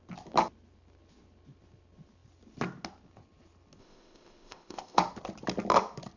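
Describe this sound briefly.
Plastic speed-stacking cups clacking on a tabletop as a cycle stack is worked up and down.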